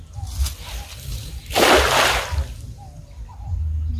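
Cast net (tarrafa) thrown into a shallow pond, its weighted edge hitting the water with one splash about two seconds in.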